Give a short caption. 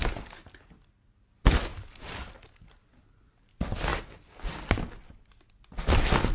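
Cardboard being struck repeatedly: dull thunks in separate bursts with short pauses between them. Some bursts are a single sharp hit, others a longer run of quick hits.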